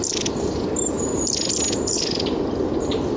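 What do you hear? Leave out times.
Long-tailed tits calling: a steady stream of short, thin, high-pitched calls in quick succession, over a steady low background hiss.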